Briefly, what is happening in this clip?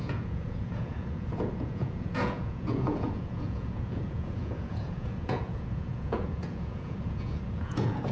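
Fuel pump hanger being worked down into a fuel tank's pump opening: scattered metallic clicks, scrapes and a few sharp knocks over a steady low rumble.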